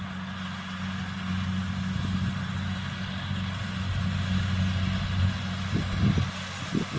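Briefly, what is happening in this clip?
Kubota DC-70 Plus rice combine harvester running as it cuts and threshes rice, a steady machine noise throughout.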